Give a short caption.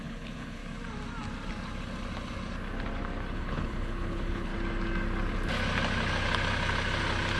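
A ute's engine running while towing and reversing a boat trailer: a steady low drone that grows gradually louder, with a few sudden changes in tone.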